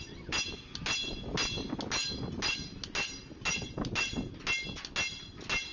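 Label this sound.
hammer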